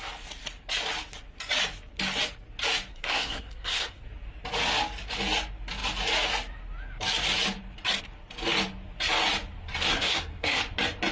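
Wet concrete being scraped out of a tipped wheelbarrow tub onto the ground: a long run of irregular rasping scrapes, about two a second.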